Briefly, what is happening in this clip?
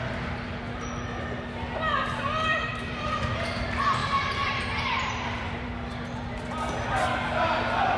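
Basketball game sounds in a large, echoing gym: a ball dribbling and bouncing on a hardwood court amid indistinct voices of players and spectators, over a steady low hum. Two brief louder sounds stand out late on.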